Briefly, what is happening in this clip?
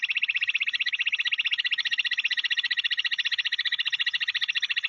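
Recorded bush quail call played as a hunting lure: about seven short chirps.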